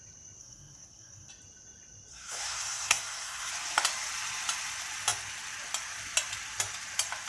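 After a quiet start, yogurt-and-lemon-marinated chicken pieces hit hot oil in a frying pan about two and a half seconds in, and a steady sizzle starts suddenly, with frequent sharp pops of spattering oil. The oil is at frying temperature.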